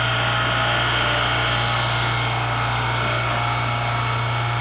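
Refrigeration compressor rack running: a steady, loud low hum with an even hiss over it.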